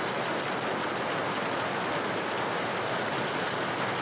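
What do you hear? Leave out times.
Steady rain falling on a corrugated tin roof: an even, unbroken patter of many drops.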